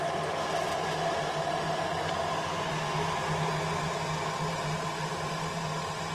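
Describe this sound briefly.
Hot water poured from a kettle in a thin stream into a glass mug of loose-leaf tea, a steady splashing that runs until the mug is full.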